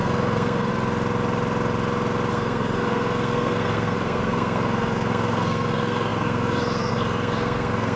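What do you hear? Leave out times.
Pile driver's engine running steadily at a constant speed, with no hammer blows. Birds chirp briefly a few times.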